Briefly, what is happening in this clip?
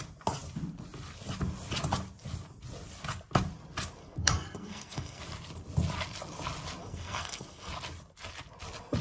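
Fork stirring a grated potato, cheese and salami batter in a stainless steel bowl: irregular clicks and scrapes of the fork against the metal.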